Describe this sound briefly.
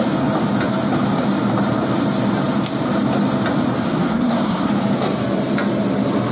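Chopped onion, curry leaves and chillies frying in hot oil in a stainless steel pan as a tempering, sizzling steadily while a wooden spatula stirs and scrapes them against the metal.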